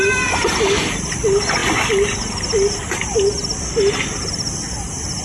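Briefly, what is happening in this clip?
An animal calling.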